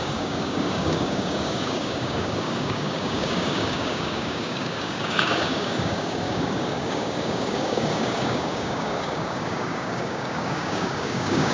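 Sea waves washing against a rocky shore, with wind blowing on the microphone. Two brief louder rustles stand out, one near the start and one about halfway through.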